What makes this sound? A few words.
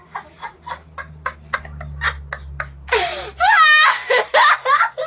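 laughter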